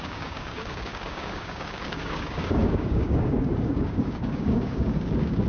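Rain falling steadily, and about three seconds in a louder low rumble sets in and carries on.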